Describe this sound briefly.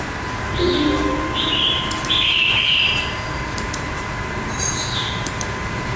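Several short bird chirps in the background, spaced irregularly, over a faint steady high whine and a few light clicks.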